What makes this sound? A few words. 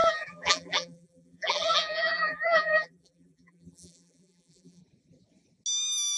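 cat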